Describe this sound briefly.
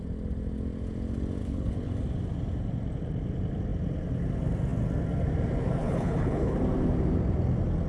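Motorcycle engine running steadily at low speed on a concrete road, with traffic noise that swells louder a few times as other motorcycles and vehicles pass close by.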